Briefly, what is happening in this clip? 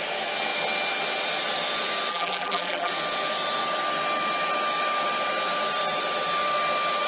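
Hand-held hair dryer running steadily, blowing wet poured acrylic paint across a canvas: an even rush of air with a thin steady whine from the motor.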